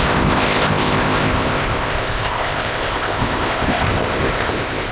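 Sea waves breaking and washing over shoreline rocks. One surge is loudest in the first second, then settles into a steady wash.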